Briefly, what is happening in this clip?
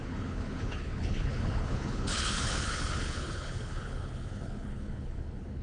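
Street traffic: motor vehicles running past.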